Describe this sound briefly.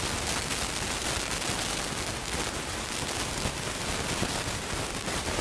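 Steady rushing noise from a Honda Fan 160 motorcycle rolling slowly: wind on the microphone and road noise, with no clear engine note standing out.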